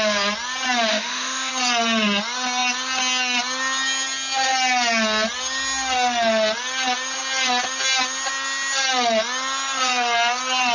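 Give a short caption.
Wesco oscillating multi-tool running and cutting into a wood block, a steady whine whose pitch repeatedly dips and recovers as the blade bites into the wood.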